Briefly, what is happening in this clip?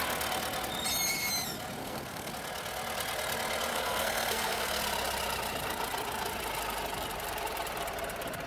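Caterpillar D7 crawler bulldozer's diesel engine running steadily as the machine is driven and turned on its tracks to test its steering.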